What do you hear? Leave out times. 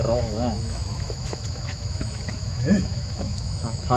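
A steady, high-pitched chorus of insects, unbroken throughout.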